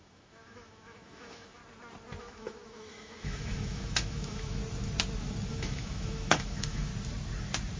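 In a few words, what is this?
campfire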